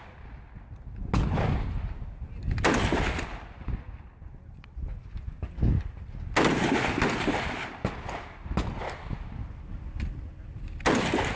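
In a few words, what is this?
rifle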